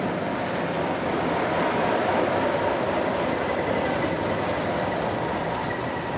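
Class 37 diesel locomotive with an English Electric 12-cylinder engine running as it moves past at close range, with the train's wheels running on the rails. The noise is steady and dense, with a thin high tone showing faintly in the second half.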